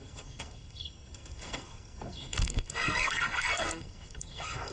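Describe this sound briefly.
Handling noise from fishing in a small aluminium jon boat: scattered knocks and clicks.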